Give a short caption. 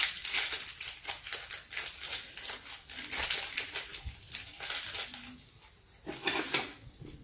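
Plastic toy packaging crinkling and rustling in irregular bursts as it is handled and worked open by hand.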